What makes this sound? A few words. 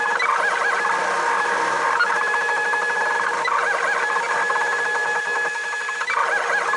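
3D printer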